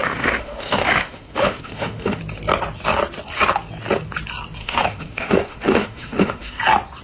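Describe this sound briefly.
Hard, clear ice cubes being bitten and chewed close to the microphone.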